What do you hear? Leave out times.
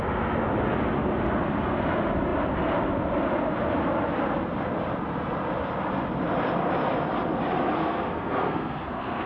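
Twin-engine jet airliner rolling away down the runway, its engines rumbling deeply with a steady high whine that slowly fades as it recedes.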